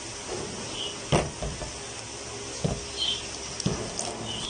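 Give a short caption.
Scattered knocks and snaps from handling a sneaker bound with rubber bands that clamp its freshly glued sole.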